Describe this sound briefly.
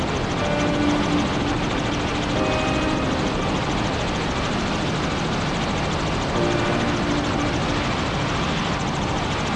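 Helicopter in level cruise flight: steady, unchanging rotor and engine noise mixed with rushing air.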